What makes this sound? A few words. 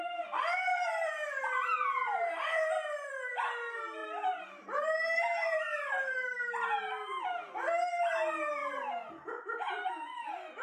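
dog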